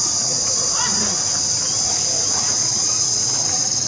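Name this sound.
insects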